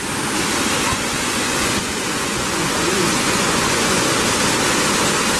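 Tall waterfall plunging onto rocks: a steady rush of falling water.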